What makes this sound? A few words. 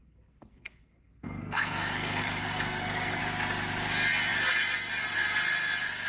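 circular saw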